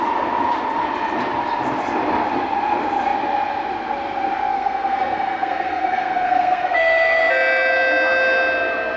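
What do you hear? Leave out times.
Inside an MRT train carriage: the train's motors whine in one steady tone that falls slowly in pitch as the train slows, over the rumble of the wheels on the rails.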